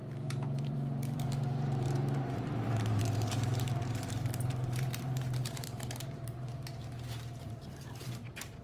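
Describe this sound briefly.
Plastic instant-noodle seasoning sachets crinkling and being torn open, their powder and flakes shaken out over noodles in a steel pot, with many short crackles throughout.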